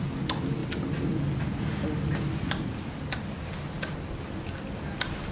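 Sharp clicks, six or seven of them at irregular intervals, over a low steady background.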